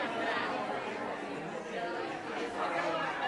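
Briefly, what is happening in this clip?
Indistinct chatter of a congregation: many voices talking at once, none clear, at a steady level.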